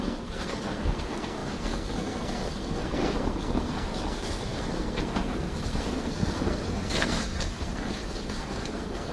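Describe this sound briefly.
Mountain bike ridden along a wet, muddy dirt trail.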